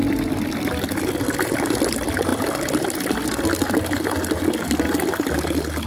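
A fountain spout's stream of water pouring steadily and splashing into the pool of the fountain basin.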